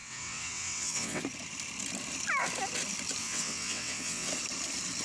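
Toy vehicles running on a concrete sidewalk: the steady high whine of a remote-control toy monster truck's small motor over the rattle of plastic toy wheels on concrete. A brief falling squeak comes about halfway through.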